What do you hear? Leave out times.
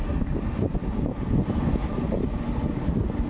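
Road traffic with a steady low rumble and several short, high-pitched vehicle horn toots.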